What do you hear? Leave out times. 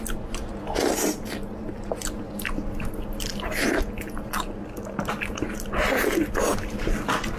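Close-miked eating sounds: biting into and chewing fatty marinated pork in chili sauce, with irregular wet bites and chewing throughout.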